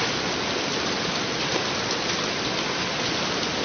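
Steady rain falling: an even hiss that holds level throughout, with no other sound standing out.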